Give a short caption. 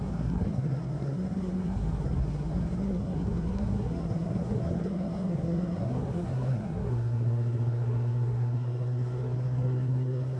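Car engine and road noise heard from inside the moving car's cabin.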